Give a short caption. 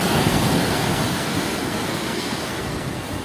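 Wind buffeting the microphone in uneven gusts, over a steady hiss of lake waves breaking on the beach.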